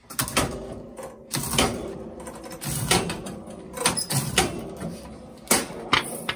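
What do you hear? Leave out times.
Picture-frame miter chopper cutting a wood strip to a 45-degree miter: a few light knocks as the strip is set against the fence.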